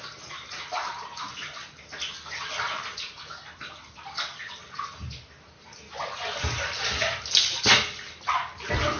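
Water splashing and spattering onto a wet tiled floor in uneven gushes, with a quieter lull midway and louder splashes near the end.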